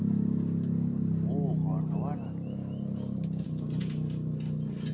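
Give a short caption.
An engine running steadily, its pitch stepping up and down a few times, with faint voices now and then.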